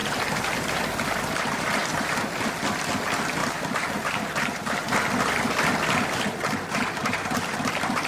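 Crowd of spectators applauding steadily.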